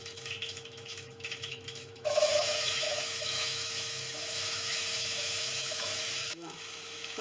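Food frying in hot oil in a pan: a low crackle, then a sudden loud sizzle about two seconds in that holds steady for about four seconds and cuts off abruptly.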